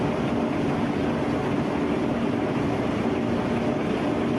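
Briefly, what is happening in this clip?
Steady, even machinery noise from a billet continuous-casting line and its hot billet shear: a constant din with a hum of several steady tones, and no separate cutting strikes standing out.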